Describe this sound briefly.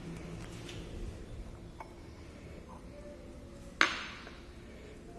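Porcelain mortar and pestle clinking.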